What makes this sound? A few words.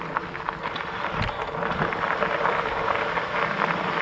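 bicycle tyres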